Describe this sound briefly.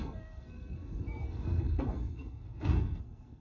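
Electric commuter train passing close by on another track.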